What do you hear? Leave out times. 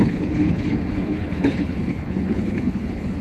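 Passenger coaches of a steam-hauled train rolling slowly along the track, with scattered sharp clicks from the wheels over the rails.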